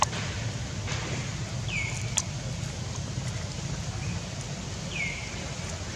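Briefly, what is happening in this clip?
Outdoor ambience with a steady low wind rumble on the microphone.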